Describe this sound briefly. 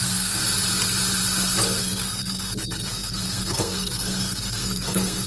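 Thin stream of tap water running steadily into a plastic measuring jug in a stainless-steel sink, over a steady low hum.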